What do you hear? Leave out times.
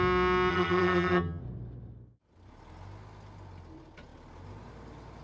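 Dump truck horn sounding one long, loud honk over a low diesel engine rumble. After a brief break, a heavy tipper truck's engine runs steadily.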